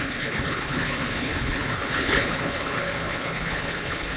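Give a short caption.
Steady rushing machinery noise from a feed bagging line.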